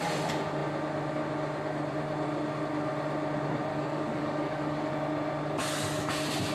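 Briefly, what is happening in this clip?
Detergent-cake production line running.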